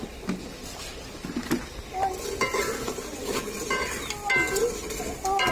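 A steel ladle stirring meat and spices in a metal cooking pot, with repeated sharp clinks and scrapes of metal on metal and a light sizzle.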